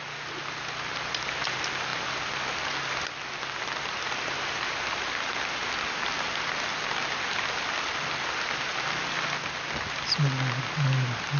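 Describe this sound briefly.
Steady hiss of rain falling.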